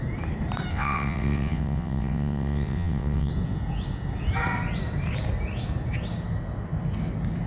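Cats meowing: one meow about a second in and another near the middle, with a quick series of short, high, rising chirps around the second meow.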